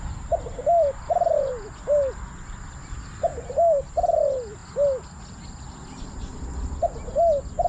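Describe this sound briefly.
Spotted dove cooing: a short phrase of about four falling coos.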